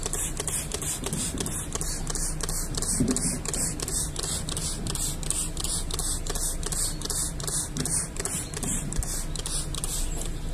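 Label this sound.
spray bottle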